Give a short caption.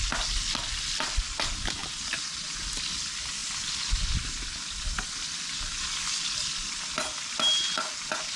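Food sizzling steadily as it fries.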